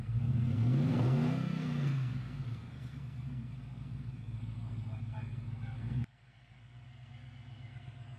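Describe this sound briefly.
Nissan Y62 Patrol's V8 engine under heavy load as it tows a bogged caravan through mud, revving up and falling back again and again.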